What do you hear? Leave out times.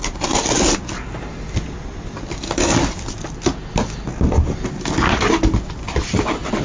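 A cardboard shipping case being opened by hand: irregular bursts of cardboard and packing tape scraping and rustling, with a few sharp knocks as the box is handled.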